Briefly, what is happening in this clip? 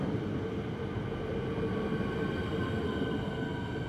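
Siemens Nexas electric multiple unit at the platform, giving off a steady whine of several tones from its electrical equipment over a low rumble.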